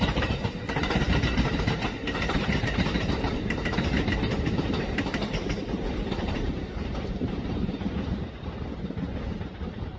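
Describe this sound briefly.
Train running on rails.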